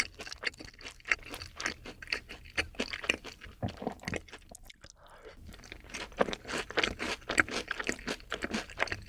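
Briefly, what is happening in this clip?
Close-miked chewing of crispy sweet-sauced Korean fried chicken (yangnyeom chicken).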